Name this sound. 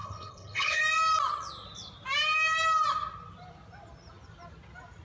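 animal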